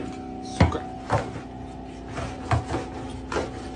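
Long mop handle knocking and scraping under a refrigerator and along a wooden floor: a string of sharp knocks, the loudest near the start and just before a second in, over a steady hum.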